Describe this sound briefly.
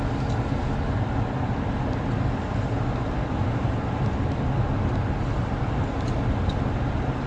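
Steady low drone of road and engine noise inside the cab of a 2018 GMC Sierra 1500 with the 6.2-litre V8, cruising at highway speed while towing an 8,000 lb travel trailer.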